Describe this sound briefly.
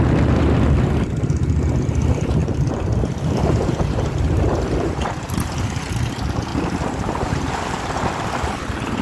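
Motorcycle engines running at low street speed in a slow procession of bikes.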